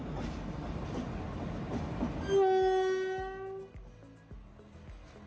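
Rumble of a train running slowly, then a locomotive horn sounds one loud, steady blast of a little over a second about midway. The rumble carries on more quietly afterwards.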